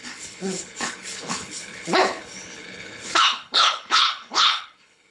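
Pug puppy barking in short, sharp yaps while playing, with a quick run of four barks about three seconds in; then it stops abruptly.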